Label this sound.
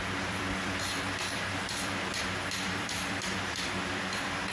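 knocking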